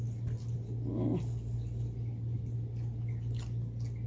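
A pet's short, falling whimpering call about a second in, over a steady low hum, with faint clicks of chewing and a spoon.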